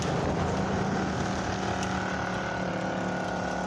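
Mountain bike drivetrain clicking and whirring steadily as the bike is ridden on a paved road.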